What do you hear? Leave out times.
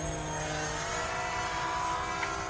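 Motor and propeller of a radio-controlled model glider droning in flight.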